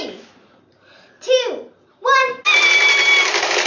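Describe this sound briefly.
Hungry Dino marble game played flat out: plastic dinosaur levers hammered and heads snapping, marbles rattling around the plastic board in a loud, dense clatter of rapid clicks.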